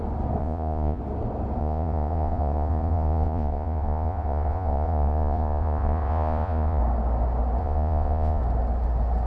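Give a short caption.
BMW M Roadster's straight-six engine running steadily under way, heard from the open-top cockpit.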